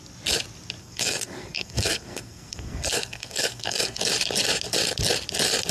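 A fire-starter rod (flint-and-steel type) being struck over and over with its scraper: a run of short, sharp rasping scrapes, irregularly spaced at about one to two a second. The sparks are failing to light the damp leaves and grass used as tinder.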